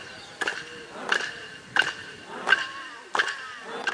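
Clapsticks struck in a steady ceremonial beat, about three strikes every two seconds, each with a short bright ring.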